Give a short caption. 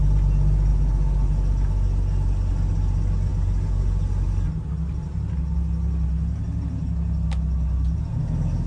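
1975 AM General DJ5-D postal Jeep's engine running while it drives, heard from inside the cab.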